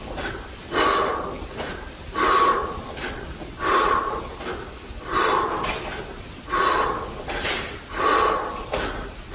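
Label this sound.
breathing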